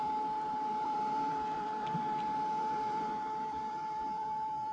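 Craft heat gun running steadily, its fan motor giving one constant whine over a rush of blown air, drying a thin coat of paint.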